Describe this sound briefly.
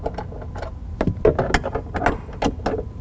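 Nut driver backing out the bolts that hold the armrest to a plastic centre console: scattered light clicks and scraping of the tool and bolts against plastic.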